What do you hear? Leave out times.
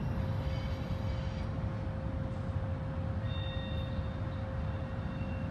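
Freight train with a diesel locomotive approaching from a distance: a steady low rumble.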